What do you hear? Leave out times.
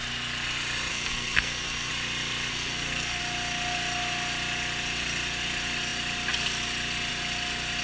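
Small gas engine of a hydraulic log splitter running steadily while its ram is worked.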